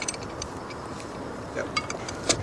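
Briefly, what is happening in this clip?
Light metallic clicks and clinks of a pipe wrench being handled and set against a metal pipe.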